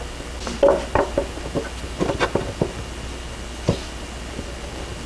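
Light, irregular taps and knocks of a wooden picture frame being handled and set against the table, about seven in all, the clearest one near the end.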